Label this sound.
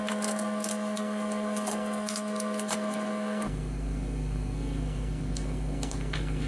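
keyboard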